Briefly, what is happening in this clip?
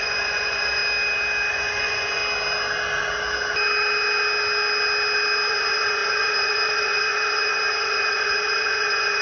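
Handheld electric air pump running steadily while inflating the ring of an inflatable paddling pool: a constant motor whine over a rushing hiss of air.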